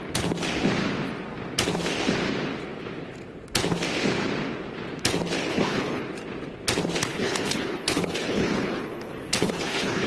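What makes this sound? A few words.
rifle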